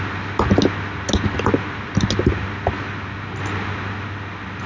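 Computer mouse clicks and keyboard keystrokes: a scatter of short, sharp clicks in the first three seconds, including a quick run of several together, then a few fainter ticks over a steady low hiss.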